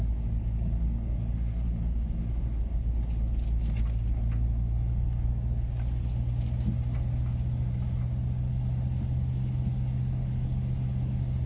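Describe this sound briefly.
Land Rover Freelander 1 TD4's four-cylinder turbodiesel running with a steady low drone, heard from inside the cabin, while wading through deep floodwater.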